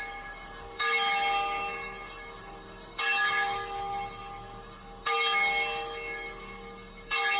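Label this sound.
church bell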